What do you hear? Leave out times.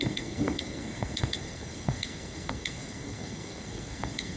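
iPad Air's on-screen keyboard clicks, faint and irregular like typing, about thirty short ticks with pauses between runs of keys.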